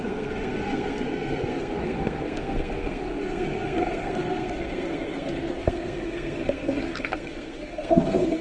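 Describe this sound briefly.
Underwater scuba sounds.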